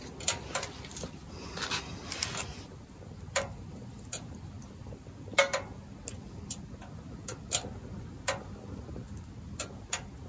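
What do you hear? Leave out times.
Firewood crackling and popping as it burns in a small Soomloom MECA steel wood stove: irregular sharp pops over a soft low rumble.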